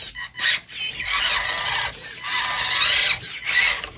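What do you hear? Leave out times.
A 1/24-scale RC micro crawler's small electric motor and gears whining in stop-and-go bursts as it climbs over rocks, its tires scraping on the stone.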